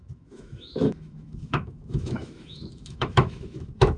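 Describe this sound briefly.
Needle-nose pliers prying a rubber drain plug out of the plastic underside of a pickup's in-bed trunk.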